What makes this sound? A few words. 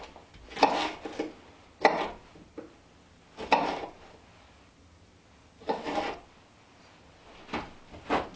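knife cutting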